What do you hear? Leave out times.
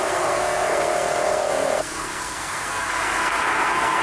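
Hanomag R12 tractor's single-cylinder two-stroke diesel running.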